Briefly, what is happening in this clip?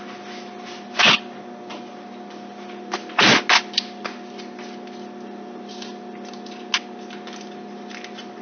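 A few short clicks and knocks from handling things at the kitchen counter while a pat of butter is unwrapped.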